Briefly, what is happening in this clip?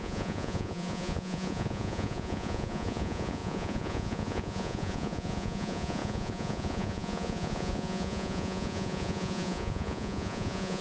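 Multirotor drone's electric motors and propellers humming steadily, heard through the onboard camera's microphone, with wind noise hissing over it. The higher tones of the motor hum waver slightly as the motors adjust speed.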